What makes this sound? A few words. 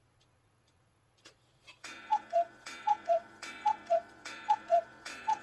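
cuckoo clock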